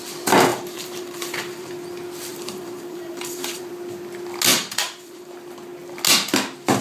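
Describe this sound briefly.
Manual staple gun firing staples through canvas into a wooden stretcher bar: four sharp snaps.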